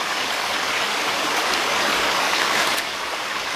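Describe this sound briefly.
Steady rushing of running water, like a nearby stream, with a few sudden shifts in level.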